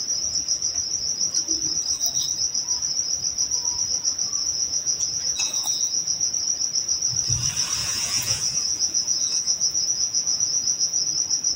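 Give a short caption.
Cricket trilling steadily, a fast-pulsed high-pitched tone, faint.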